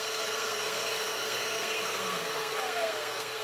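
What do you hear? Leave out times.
Milling machine starting abruptly and running with an end mill cutting an aluminum block: a steady whine under the dense noise of the cut.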